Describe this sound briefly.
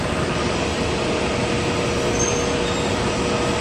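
Jet aircraft engines running steadily: a constant noise with a steady hum in it, unchanging throughout.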